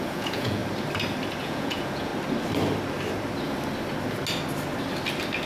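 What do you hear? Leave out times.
Parts of a copy Apex Pro-style knife sharpener clicking and clinking as they are fitted together by hand, metal guide rod against frame. Scattered light clicks.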